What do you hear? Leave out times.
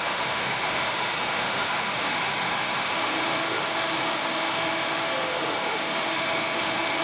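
Vacuum running steadily with a constant rushing noise, its hose sucking honeybees out of a wall cavity.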